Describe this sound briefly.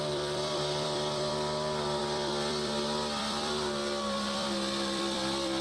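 Pro Stock 4x4 pulling truck engine at full throttle through a pull.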